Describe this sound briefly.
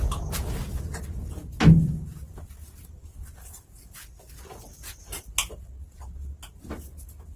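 Wooden-handled floor brush being worked in a bathroom.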